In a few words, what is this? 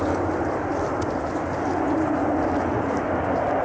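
aircraft engine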